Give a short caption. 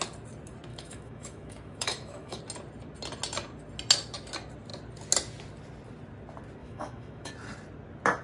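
Renthal 1XR chainring clinking and tapping against the crank as it is handled and fitted onto it: a string of light metallic clicks.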